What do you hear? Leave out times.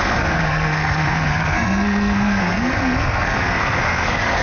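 Heavy diesel truck engine running steadily, with no change in pitch or level.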